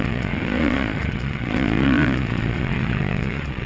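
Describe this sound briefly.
Dirt bike engine running at low trail revs.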